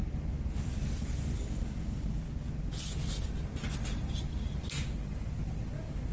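Marker pen drawn along a plastic ruler on paper: a faint scratchy stroke lasting about a second and a half, then shorter rubbing as the ruler is shifted, and one sharp click about four and a half seconds in.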